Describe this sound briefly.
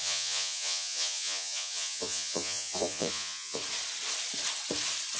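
Chopped onions, curry leaves and green chillies with ginger-garlic paste sizzling in oil in a metal pan while a metal spatula stirs and scrapes them, sautéing the onions soft. The scraping strokes come in runs.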